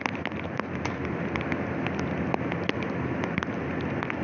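Rain pattering on plastic sheeting and metal grating: a steady hiss with many irregular sharp drop hits, over a faint steady low machinery hum.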